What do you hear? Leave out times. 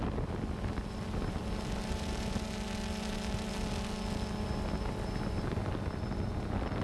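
DJI Phantom 2 quadcopter's four electric motors and propellers humming steadily, picked up by the GoPro on the drone itself, with wind rushing over the microphone.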